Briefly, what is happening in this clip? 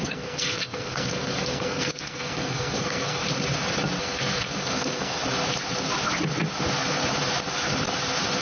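Boneless chicken pieces in an egg and cornflour coating sizzling as they fry in hot oil, a steady hiss with a few sharp clicks.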